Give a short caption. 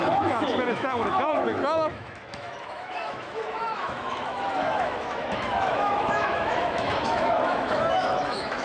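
Basketball dribbled on a hardwood gym floor, over a steady hubbub of voices from the spectators and players.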